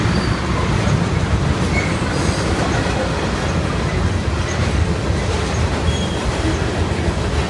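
CN mixed freight train's tank cars and covered hoppers rolling past close by: a steady low rumble of wheels on rail, with a few faint, short wheel squeals.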